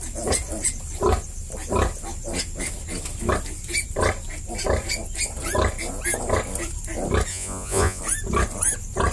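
Nursing sow grunting in a steady rhythm, about one and a half grunts a second, while her litter of piglets suckles, with a few high squeaks from the piglets.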